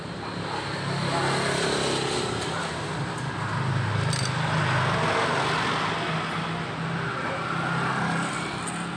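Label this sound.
vehicle engine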